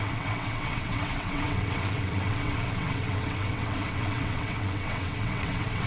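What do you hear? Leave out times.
Motorboat engine running under way, with water rushing along the hull.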